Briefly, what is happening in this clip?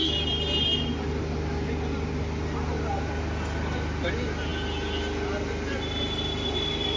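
Steady low hum of an idling vehicle engine amid road traffic.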